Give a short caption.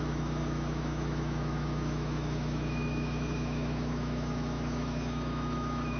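Wood-Mizer LT15 bandsaw mill running steadily as its head travels down the track.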